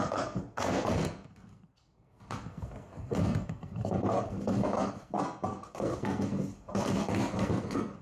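Plastic Speed Stacks sport stacking cups clattering in fast runs of clicks and knocks as they are stacked up and brought down on a stack mat, with a short pause about one and a half seconds in before the next run starts.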